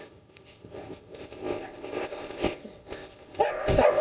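Jack Russell terrier rustling and crackling plastic packing and bubble wrap in a cardboard box, then barking loudly in a few high, excited yips near the end.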